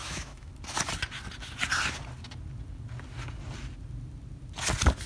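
Paper pages of a booklet being flipped and handled: short rustles at the start and about a half and one and a half seconds in, a quiet stretch, then more rustling with a light knock near the end.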